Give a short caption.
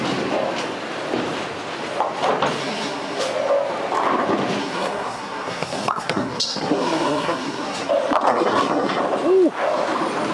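Bowling alley din.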